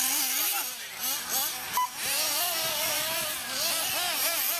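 Several off-road RC race cars' motors whining at high revs, the pitch rising and falling over and over as they accelerate and brake around the dirt track. A short sharp click about two seconds in.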